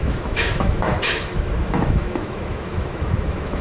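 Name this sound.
cloth rubbing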